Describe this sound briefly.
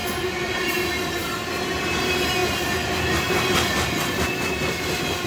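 Norfolk Southern freight train of covered hopper cars rolling past close by: a steady rumble of wheels on rail with occasional clacks, and several steady ringing tones held over it.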